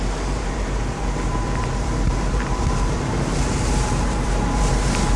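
Steady low room hum with a faint thin tone, and two small clicks about halfway through.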